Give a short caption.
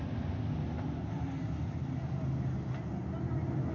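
A field of dirt-track race cars running hard around the oval, their engines making a loud, continuous noise.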